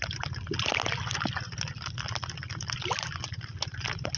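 Water splashing and dripping as a fishing hand line is hauled in over the side of a small wooden boat, with many small drips and ticks and a louder splash about a second in.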